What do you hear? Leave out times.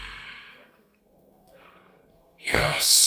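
A man's voice sighing: a long breath out.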